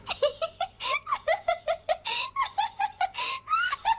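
A woman laughing in a quick run of high-pitched giggles, about five short bursts a second.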